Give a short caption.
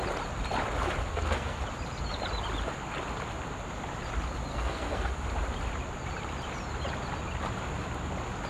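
Feet wading through a shallow stream, water splashing and sloshing around the legs with each step, over a low rumble of wind on the microphone.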